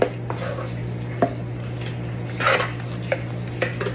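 Wooden spoon stirring a thick, chunky soup in a slow-cooker insert, knocking against the pot several times with wet stirring sounds, and one short louder sound about two and a half seconds in. A steady low hum runs underneath.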